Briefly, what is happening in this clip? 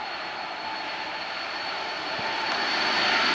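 Dornier 328JET's twin Pratt & Whitney Canada PW306B turbofans at take-off power during the take-off roll: a high engine whine over a rushing roar that grows much louder as the jet approaches, peaks as it passes, and drops in pitch as it goes by and lifts off.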